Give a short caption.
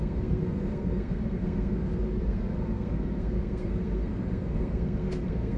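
Cabin noise of an Airbus A320neo on the ground after landing.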